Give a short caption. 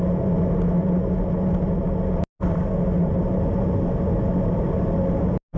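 Steady wind noise on a bicycle-mounted camera's microphone while riding a road bike at speed.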